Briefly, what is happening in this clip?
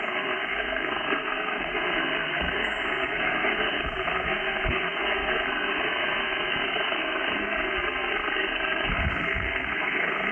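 Steady static and hiss from an Icom IC-7300 transceiver's speaker on the 11-metre band in upper sideband, cut off above about 3 kHz by the receive filter.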